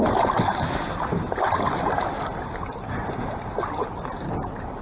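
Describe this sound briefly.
Water splashing and slapping beside a small rowboat as a hooked trout is played close under the boat.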